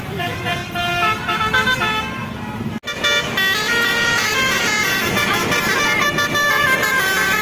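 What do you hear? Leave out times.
Tour bus telolet horns playing multi-tone tunes, the notes stepping up and down one after another without a break.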